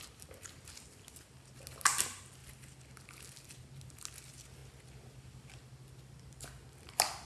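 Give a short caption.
Hands squeezing and pulling apart crunchy foam-bead slime and handling plastic slime containers: scattered crackling, crinkling bursts.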